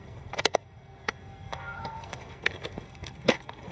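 Sharp plastic-and-metal clicks and knocks from a Polaroid 420 Land Camera being handled: its film back pressed shut after loading a pack of film, then the front cover opened. About six separate clicks, a close pair about half a second in and the loudest about three and a half seconds in.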